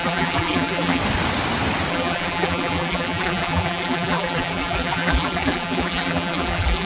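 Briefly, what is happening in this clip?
Steady rush of falling water from a waterfall.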